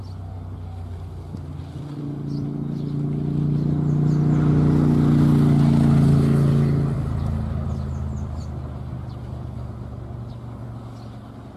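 A vehicle passing by: a steady engine or motor hum that swells to its loudest about six seconds in and then fades away, with a few faint bird chirps.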